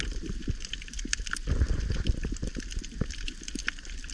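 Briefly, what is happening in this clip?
Underwater ambience on a coral reef.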